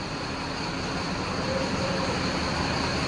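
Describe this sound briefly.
BharatBenz milk tanker's diesel engine running at idle, growing steadily louder.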